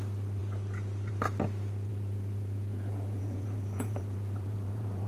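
Steady low electrical hum with a few light clicks and taps of hand tools and small metal parts being handled, the sharpest about one and a half seconds in and another near four seconds as a screwdriver goes onto a screw.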